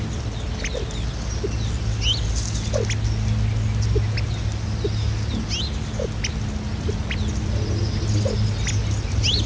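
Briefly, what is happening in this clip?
A pair of California quail pecking at birdseed on the ground close by, making scattered small ticks at an irregular pace, with a low steady hum underneath.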